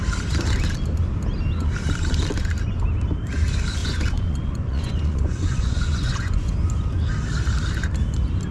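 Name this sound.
fishing reel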